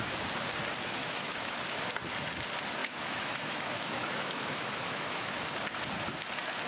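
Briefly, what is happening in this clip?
Wind-driven downpour of a severe thunderstorm, with winds of 80–100 mph, lashing against a window screen: a loud, steady hiss of rain with a few sharp ticks.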